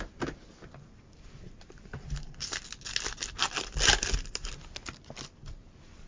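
Foil trading card pack wrapper being torn open and crinkled by gloved hands, a crisp crackling tear starting about two and a half seconds in and loudest about four seconds in.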